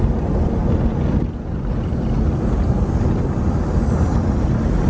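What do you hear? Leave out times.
Steady road and wind noise from a moving car: a loud low rumble with wind buffeting the microphone.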